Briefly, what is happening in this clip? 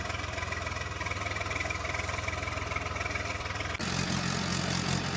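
Tractor engine sound running steadily.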